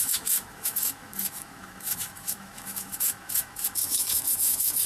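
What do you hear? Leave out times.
Toothbrush scrubbing a small diecast metal toy part: rapid back-and-forth strokes in several runs, with short pauses between.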